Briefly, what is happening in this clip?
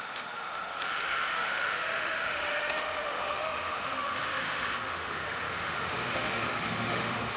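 Snowmobile engines running as the sleds ride across the snow.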